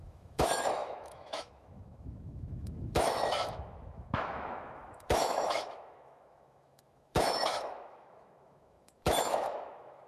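Rock Island Armory AL9.0 9mm revolver fired five times in double action, one shot about every two seconds, each sharp report ringing out briefly. A fainter, sharp knock follows about a second after each of the first two shots.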